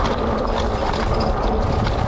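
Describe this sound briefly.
Lectric XP e-bike riding over a rough, bumpy trail: its thick tyres rumble on the ground and the bike rattles.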